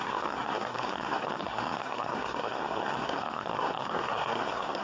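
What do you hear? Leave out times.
Heavy rain pouring down steadily, an even, dense hiss that does not let up.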